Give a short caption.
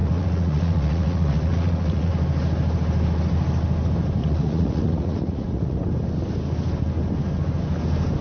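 Passenger ferry's engine running with a steady low drone, under wind buffeting the microphone and the rush of water from the boat's wake.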